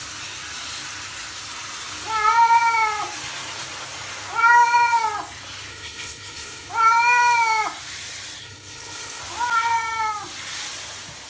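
A cat being bathed with a shower head meows four times, each a long call that rises and then falls in pitch, about every two and a half seconds, over a steady faint hiss.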